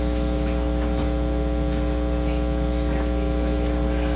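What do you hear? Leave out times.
Steady electrical mains hum, several even tones held at one level throughout.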